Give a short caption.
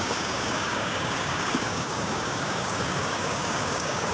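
Muddy flash-flood water rushing in a swollen forest stream: a loud, steady wash of moving water.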